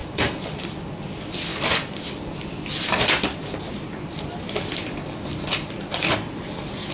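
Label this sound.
plastic packaging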